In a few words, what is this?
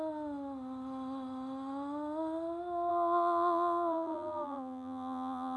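humming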